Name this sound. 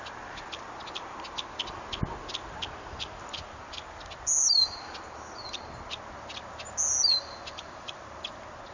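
bird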